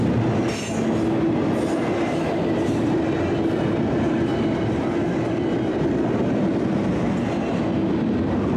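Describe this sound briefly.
Double-stack intermodal well cars rolling past: a loud, steady rumble of steel wheels on rail with a constant hum, broken now and then by a sharp clank.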